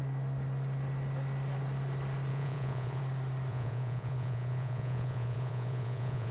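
Boat engine running at a steady, unchanging speed, very loud and close, with a constant low drone. It starts suddenly and cuts off just after the end.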